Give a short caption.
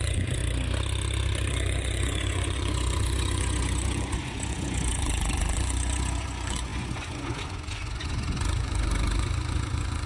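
Ford 6610 tractor's four-cylinder diesel engine running steadily, with a loud 'peud-peud' exhaust note, working a disc plough.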